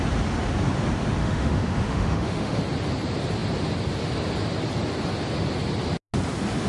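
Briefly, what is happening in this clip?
Fast, violent floodwater rushing: a steady roar of muddy torrent churning through streets and a channel.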